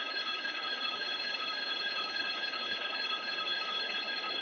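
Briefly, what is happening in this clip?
Railway crossing's electric warning bell ringing without a break, its clanging steady throughout, over the even rumble of a train.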